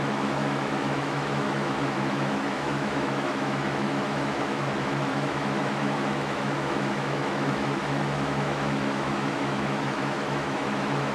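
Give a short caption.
Large drum fan behind a wire grille running steadily: an even rush of moving air with a steady hum underneath.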